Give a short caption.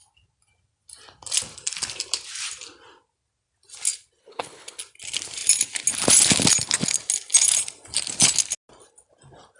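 Handling noise.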